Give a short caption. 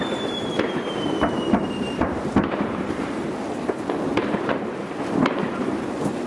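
Many fireworks going off at once in the distance: a continuous rumble of booms and crackling bangs.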